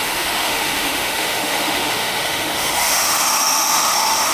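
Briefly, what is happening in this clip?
Ryobi 4" x 36" belt and disc sander running, with a small wooden part pressed against the spinning sanding disc.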